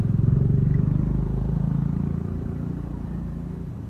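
A motor vehicle's engine going past, loudest about half a second in and then fading away.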